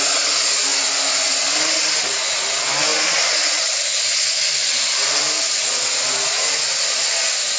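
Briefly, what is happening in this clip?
Think Gizmos Turbo Drone toy quadcopter flying.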